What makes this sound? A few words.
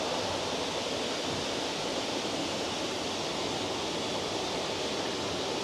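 running water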